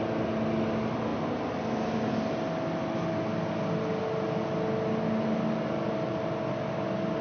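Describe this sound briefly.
Montgomery hydraulic elevator car travelling, heard from inside the cab: a steady hum with a whining tone.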